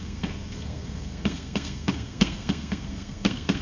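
Chalk tapping and scraping on a blackboard while writing: a quick, irregular series of short sharp taps, about three a second.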